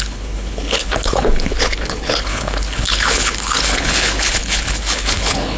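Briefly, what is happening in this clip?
Close-miked chewing of a mouthful of corn: a dense, irregular run of short mouth clicks and crunches.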